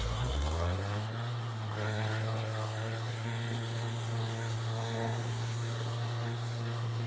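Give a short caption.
Wired electric motor of a homemade mini tractor running under load while hauling a trailer of sand.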